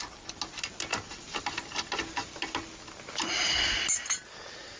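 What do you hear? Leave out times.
A run of small irregular clicks and ticks from hand work with a small tool at a well pump pressure switch, ending in a brief rustle and two sharper clicks.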